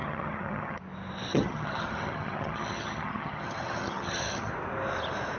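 Steady outdoor background noise with a single sharp knock a little under one and a half seconds in.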